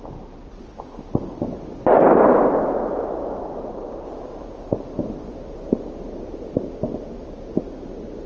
path of seasons, late december meadow, piramida - snow, moonlight
31 December, 21:25